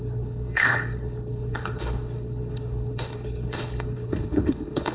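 Sharp clicks and taps of kitchen containers being handled, the loudest about a second in and a quick run of them near the end, over a steady low hum that stops about four seconds in.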